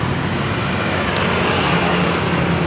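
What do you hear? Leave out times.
Road traffic: a steady hum of vehicles.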